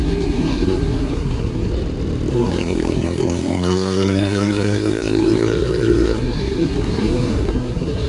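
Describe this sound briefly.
Pit bike's small engine running under way, its pitch rising and falling with the throttle.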